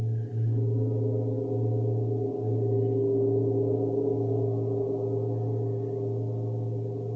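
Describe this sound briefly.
Large Tibetan gong played with a soft mallet.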